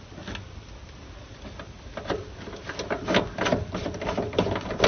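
Hand screwdriver turning screws back into an RV furnace's metal housing: irregular small clicks and scrapes of metal, starting about two seconds in and growing busier toward the end.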